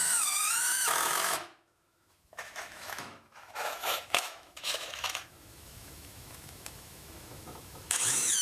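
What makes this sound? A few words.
drill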